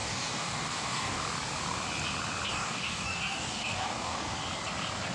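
Frogs calling in short chirps that repeat a few times a second from about halfway in, over a steady outdoor hiss.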